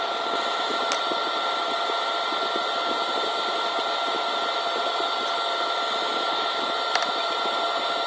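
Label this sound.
electric motor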